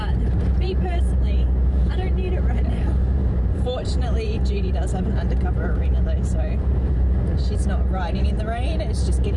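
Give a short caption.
Steady low rumble of a moving car's engine and tyres, heard from inside the cabin under the occupants' voices.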